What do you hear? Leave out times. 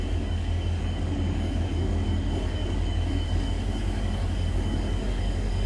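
A WAP-7 three-phase electric locomotive running slowly past.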